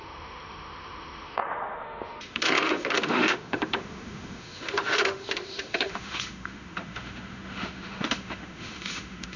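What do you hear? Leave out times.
Small toy ball bouncing and rolling on pavement and asphalt.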